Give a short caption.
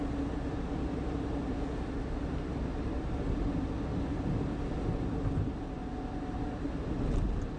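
Car engine and road noise heard from inside a moving car in traffic.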